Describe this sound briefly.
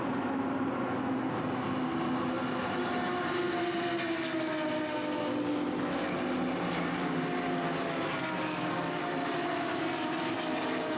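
GT race cars' engines running hard on the circuit, several engine notes rising and falling in pitch as the cars go past.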